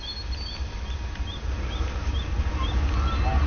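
A small bird repeating one short high chirp about twice a second, with a low rumble building steadily louder underneath.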